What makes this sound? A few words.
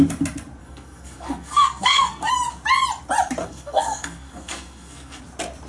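puppy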